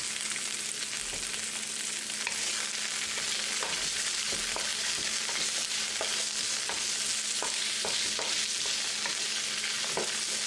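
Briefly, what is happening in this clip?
Chopped vegetables (peppers, beans, okra, onion) sizzling in a hot wok as they are stir-fried, a wooden spatula clicking and scraping against the pan many times.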